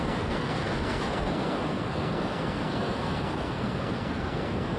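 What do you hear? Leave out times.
Whitewater rapids rushing loudly and steadily all around a kayak running through them, with water churning and breaking over the bow.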